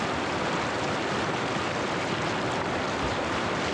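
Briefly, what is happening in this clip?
River water rushing in a steady, even stream, unchanging throughout.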